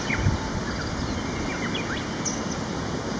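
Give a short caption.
Small birds chirping faintly.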